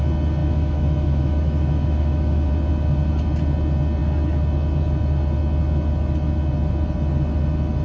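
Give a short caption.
Steady drone of a Boeing 737-700's CFM56-7B jet engines heard inside the passenger cabin: a heavy low hum under a constant whine of several fixed tones and rushing air noise, with no change in power.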